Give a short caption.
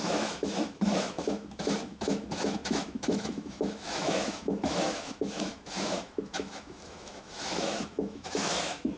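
A wide paintbrush stroking primer onto the reeded wooden sides of a round coffee table.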